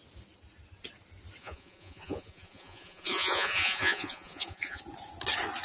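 Metal ladle stirring a thin curry in an aluminium pot. About three seconds in it sets in with a sudden scrape and slosh of liquid, and more scraping stirring follows near the end. Before that there are only faint ticks.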